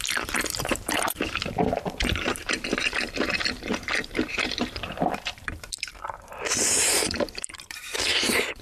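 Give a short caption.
Close-miked chewing of rosé tteokbokki rice cakes and glass noodles in creamy sauce. It comes as runs of wet, sticky mouth clicks and smacks with a few short pauses.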